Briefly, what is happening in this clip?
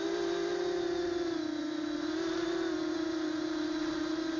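Brushless motors and propellers of a ZMR hexacopter in flight, picked up by its onboard camera.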